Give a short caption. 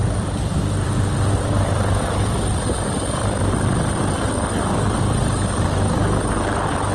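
Twin-turbine AgustaWestland AW139 air-ambulance helicopter lifting off and hovering low, its rotor beat and a steady high turbine whine holding.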